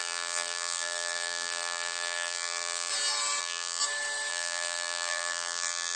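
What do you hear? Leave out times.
Electric jigsaw cutting a curved line through a wooden board: the rasp of the reciprocating blade over a steady motor whine.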